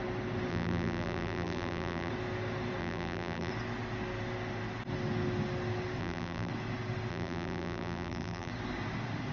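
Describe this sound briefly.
Truck-mounted knuckle-boom crane running steadily, its engine and hydraulics giving a constant drone with a held tone.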